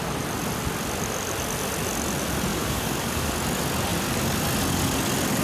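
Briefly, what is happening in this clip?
Steady rush of wind and road noise on a phone microphone carried by a cyclist riding along a city street.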